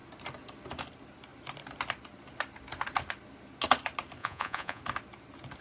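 Typing on a computer keyboard: irregular key clicks, with a quick flurry about four seconds in.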